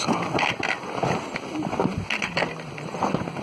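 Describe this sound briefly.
Hikers' footsteps on a dry, stony dirt trail: irregular crunches and sharp clicks of boots and loose rocks, with faint indistinct voices behind.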